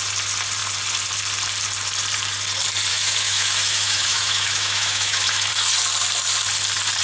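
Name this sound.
frying food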